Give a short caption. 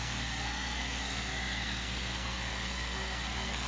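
Steady low mechanical hum of an engine running at an even idle.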